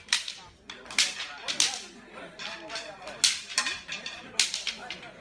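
Wooden sticks striking each other in a Maasai stick-fighting display: about half a dozen sharp, irregularly spaced cracks, with voices in between.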